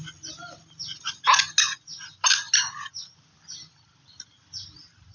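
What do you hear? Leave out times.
Small birds chirping.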